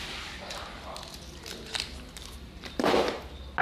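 Plastic lure packaging being handled and opened: faint crinkling and tearing, a louder rustle about three seconds in, and a sharp click shortly before the end.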